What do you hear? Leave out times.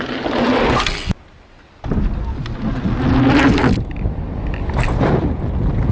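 Wind buffeting the microphone of a helmet-mounted action camera as a mountain bike rolls fast down a gravel trail. After a sudden cut with a moment of near silence, a mountain bike rides over a wooden ramp past a low camera.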